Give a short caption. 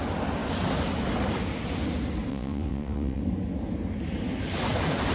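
Ocean surf breaking and washing up a sandy beach.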